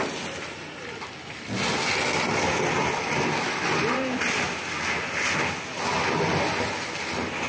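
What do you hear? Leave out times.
A large house fire burning with a steady noisy rush and crackling.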